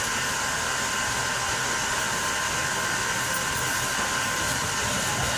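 Steady background noise: an even hiss and low rumble with a few faint, high steady tones.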